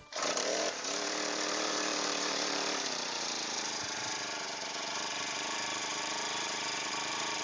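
Firman FGT438 four-stroke backpack brush cutter engine starting up about half a second in, running fast for a couple of seconds, then dropping at about three seconds to a lower, steady idle.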